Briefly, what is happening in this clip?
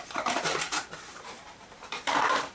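Cardboard packaging of a battery charger being handled and opened as the charger is pulled out: scraping and rustling of cardboard in a few short bursts.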